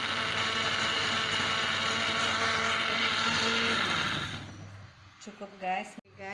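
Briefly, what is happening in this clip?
Electric kitchen blender running at a steady pitch, coarsely grinding shallots, garlic, curly red chillies and tomato with water into a chilli paste.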